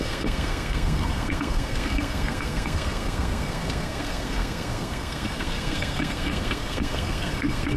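River water slapping and gurgling against the tubes of an inflatable pontoon boat, with irregular small clicks and knocks scattered through it, most of them near the start and again near the end.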